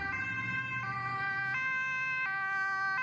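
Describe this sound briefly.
Dutch ambulance sirens sounding two-tone, alternating between a high and a low pitch.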